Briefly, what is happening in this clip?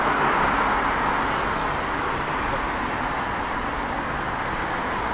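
City street ambience: road traffic running steadily past, with passersby talking.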